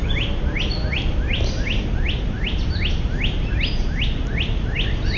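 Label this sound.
bird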